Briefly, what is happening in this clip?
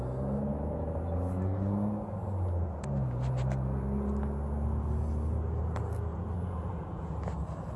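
A motor vehicle's engine accelerating, its pitch climbing in steps as it shifts up through the gears.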